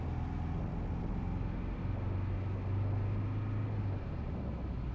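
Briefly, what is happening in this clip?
Motorcycle riding along a road, heard from the bike itself: the engine running steadily under wind and road noise, its low note shifting a few times with changes in speed.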